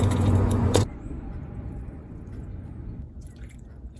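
A pot of ramen noodles bubbling at the boil, with a steady hum under it, which cuts off about a second in. Quieter liquid sounds with a few drips follow as broth is ladled.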